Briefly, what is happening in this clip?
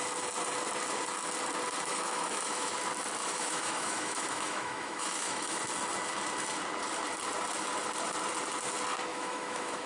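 Electric arc welding on steel rebar.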